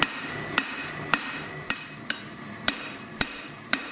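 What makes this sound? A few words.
hammer and anvil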